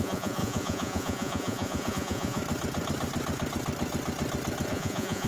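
Diesel engine of a small river ferry boat running steadily under way, with a rapid, even beat.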